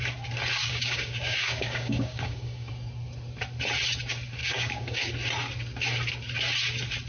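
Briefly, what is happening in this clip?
Hands rubbing and turning raw seasoned shrimp in a plastic bowl.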